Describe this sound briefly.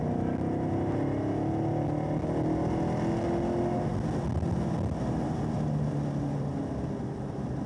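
Chevrolet Camaro SS 1LE's 6.2-litre V8, heard from inside the cabin at track pace, its revs climbing in long pulls and dropping back sharply a couple of times between them.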